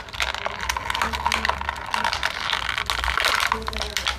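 Plastic packaging crinkling and small plastic toy parts clicking as a Beyblade is unpacked by hand, in irregular clicks and crackles that are loudest about three and a half seconds in.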